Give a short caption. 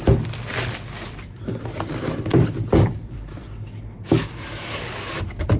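Packaging being handled: bursts of crinkling and rustling, with scattered clicks and knocks.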